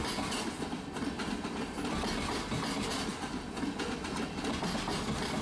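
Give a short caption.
Freight train of oil tank cars rolling past: a steady rumble of steel wheels on rail, with regular clicks as the wheels pass over the rail joints.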